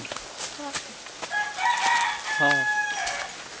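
A rooster crowing once, about one and a half seconds in: one long call held at a steady pitch for nearly two seconds, with a few short calls before it.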